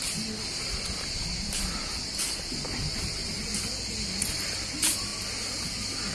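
Steady high-pitched drone of insects singing in the trees, with a few faint clicks, the clearest about five seconds in.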